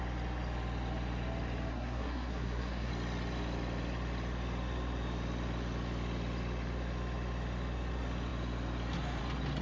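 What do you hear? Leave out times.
A steady, unchanging low engine drone, like an engine running at idle.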